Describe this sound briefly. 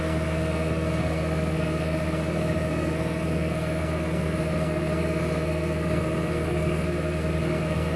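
Speedboat engine running at a steady speed, a loud, even drone that neither rises nor falls.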